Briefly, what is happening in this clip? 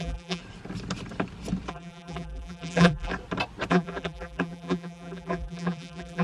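Irregular clicks and taps of a hand screwdriver with a T20 bit being turned to back screws out of a car's sun visor mount, over a faint steady hum.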